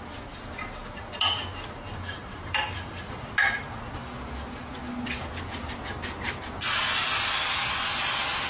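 A bristle brush scrubbing bluing liquid over a steel lock case, with three sharp taps of the brush against the metal. About six and a half seconds in, a spray of oil onto the case starts as a steady hiss.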